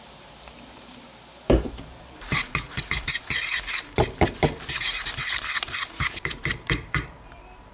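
A metal fork whisking beer batter in a bowl: quick scraping, clinking strokes against the bowl for about five seconds, stopping abruptly. A single sharp knock comes just before the mixing starts.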